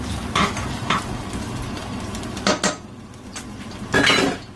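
Kitchen clatter: a metal spoon and pan clinking and knocking on the stovetop several times, with one sharp strike near the middle and a louder, noisier clatter near the end, as ginger slices go into hot oil in a non-stick saucepan.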